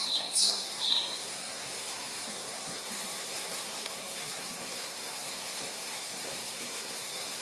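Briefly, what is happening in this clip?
Steady sound of running water from an aviary stream or pool.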